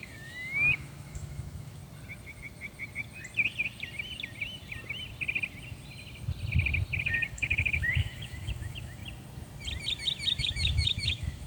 Sound effects > Animals
Various Birds - Hawk's Point Golf Course; Includes Northern Mockingbird, Red-bellied Woodpecker, Male Red-Winged Blackbird, Northern Bobwhite, and Northern Cardinal; Some Insects
Five species of bird calling, as said on the title.
birds, blackbird, bobwhite, cardinal, field-recording, golf, mockingbird, red-bellied-woodpecker, red-winged-blackbird, woodpecker